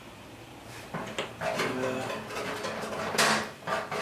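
Handling noises from mixing acrylic paint: light knocks and rubbing of painting tools and paint pots, beginning about a second in. One sharp, loud knock comes about three and a half seconds in.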